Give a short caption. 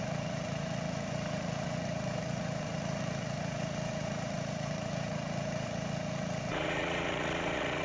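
Small engine driving a water pump, running steadily as it pumps water out of a pond.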